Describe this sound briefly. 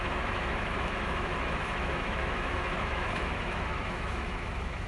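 Cincinnati Bickford Super Service 24-inch drill press running, its 5 hp three-phase motor and gearbox giving a steady hum.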